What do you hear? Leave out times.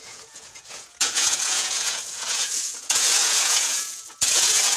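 Steel spade scooping and scraping through crushed stone gravel.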